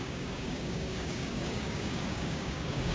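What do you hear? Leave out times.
Sea surf breaking on a beach.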